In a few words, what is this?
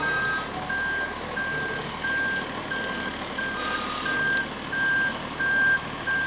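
level crossing bell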